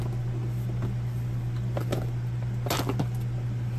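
A cardboard doll box toppling over, with a couple of faint handling clicks and then one sharp knock as it lands, about three seconds in.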